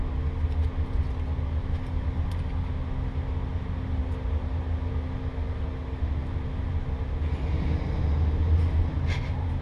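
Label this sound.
machine hum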